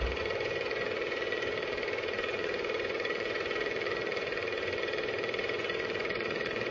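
Film projector running: a steady mechanical whir with a fast, even clatter from the film mechanism.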